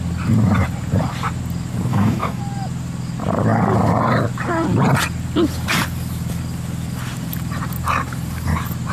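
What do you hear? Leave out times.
Two dogs play-fighting, growling and grunting in short irregular bursts.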